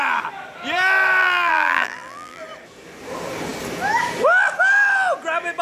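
Men's voices whooping and yelling in three long, drawn-out calls, with short choppy bursts like laughter near the end.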